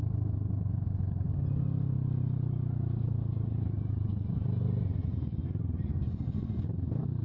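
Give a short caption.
Kawasaki ER-6n motorcycle's parallel-twin engine running while the bike is ridden, its pitch rising and falling as it accelerates and eases off.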